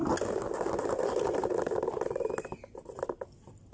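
Plastic salad spinner's basket spinning off balance, a loud fast rattle that dies down about three seconds in to a few scattered clicks as it slows.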